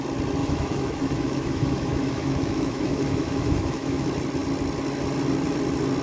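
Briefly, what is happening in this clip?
Vintage Fedders Room-Air window air conditioner running: a steady hum from its Rotorex rotary compressor under the rush of the fan.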